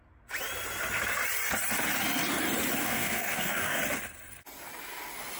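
Arrma Fireteam 6S buggy's brushless electric motor whining up as it accelerates, with its tyres spinning and tearing across loose dirt. The sound drops out briefly a little after four seconds in, then resumes.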